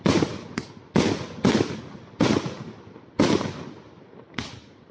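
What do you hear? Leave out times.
A 120-shot, 30 mm fan cake firework firing its shots in quick succession.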